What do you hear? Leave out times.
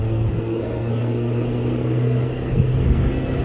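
Diesel engine of an approaching on-track maintenance machine, a steady low drone that grows gradually louder as it draws near.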